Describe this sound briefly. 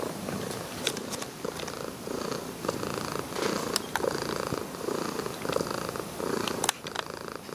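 A domestic cat purring close up while being stroked, the purr swelling and easing in a steady rhythm with each breath. A few sharp clicks cut through it.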